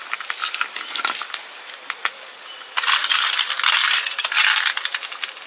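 Snail shells clinking and rattling as they are dropped into a cooking pot, in scattered sharp clicks with a dense cluster about three to five seconds in.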